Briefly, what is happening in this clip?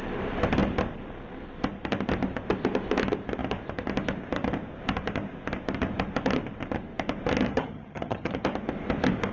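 Fireworks display.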